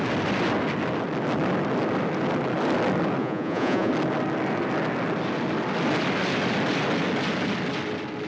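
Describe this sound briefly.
Loud, continuous roar of aircraft engines on a 1940s wartime film soundtrack, rising and falling slightly as planes pass.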